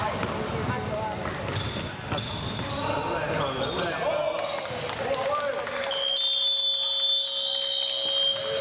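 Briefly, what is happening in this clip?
Indoor basketball game sounds in a large echoing gym: players' shouts and calls mixed with a basketball bouncing on the hardwood floor.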